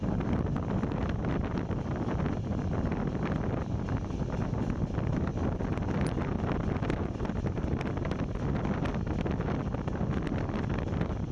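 Wind buffeting the microphone held out of the window of a moving passenger train, over the steady running noise of the train on the rails, with many small scattered clicks.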